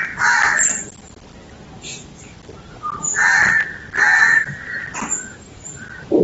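Crows cawing, two pairs of harsh caws with a pause of a couple of seconds between the pairs.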